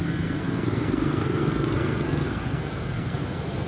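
Kawasaki KLX 150 single-cylinder motorcycle engine running steadily at low speed in stop-and-go traffic, heard from a helmet camera, with the surrounding traffic mixed in.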